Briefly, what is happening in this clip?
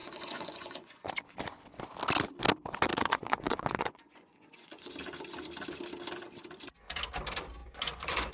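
Socket ratchet wrench clicking in quick runs, tightening bolts on a steel bracket on a truck frame, with scattered metal clinks.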